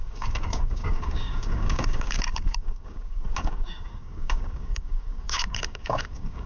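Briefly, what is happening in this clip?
Small fishing boat under way at sea: a steady engine rumble and wind on the microphone, broken by many sharp knocks and splashes as the hull slaps through the waves.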